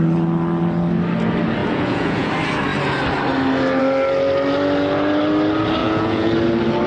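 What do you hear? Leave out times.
Racing car engines at full throttle on track.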